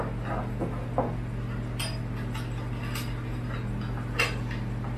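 Irregular light metal clicks and ticks as a hex key and small screws are worked into a drag-chain bracket on a CNC router's frame, the sharpest about a second in and again past four seconds, over a steady low hum.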